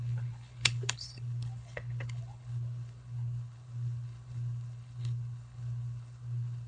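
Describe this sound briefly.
A few light clicks and taps from a paper sticker being pressed onto a planner page by hand.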